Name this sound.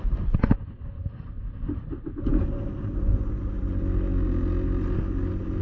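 jet ski engine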